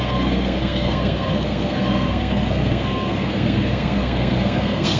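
Asphalt paver's diesel engine running steadily, with a warning alarm beeping at an even pace over it. A short hiss cuts in near the end.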